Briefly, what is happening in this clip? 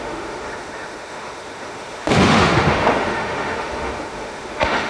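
Aerial firework shells bursting overhead.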